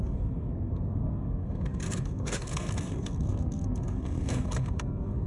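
Road noise inside a moving car's cabin, a steady low rumble. From about two to five seconds in, a plastic snack bag crinkles in a hand in short crackles.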